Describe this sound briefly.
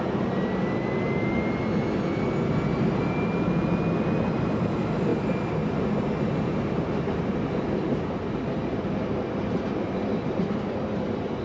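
A train running on rails, with a steady rumble and the clickety-clack of wheels over rail joints.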